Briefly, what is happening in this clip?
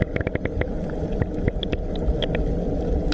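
Underwater sound from a submerged action camera.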